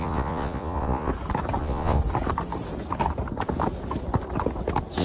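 Icelandic horses' hooves clip-clopping on snow-dusted ground as the horses are ridden in a line, an irregular run of short hoof strikes.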